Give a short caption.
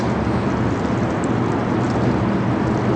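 Steady low drone from the engines of the passing 1,000-foot lake freighter American Integrity, over a constant rush of moving water and wind.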